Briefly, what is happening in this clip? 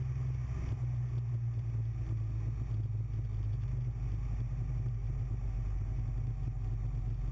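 Big Bear Choppers motorcycle engine running loud and steady at road speed.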